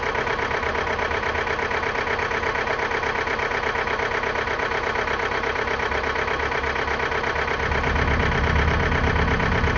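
An engine idling steadily with an even, pulsing hum; its low rumble grows louder about seven and a half seconds in.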